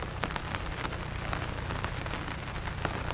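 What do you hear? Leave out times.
Steady monsoon rain falling, a continuous hiss of rain with many separate drops pattering through it. A steady low rumble runs underneath.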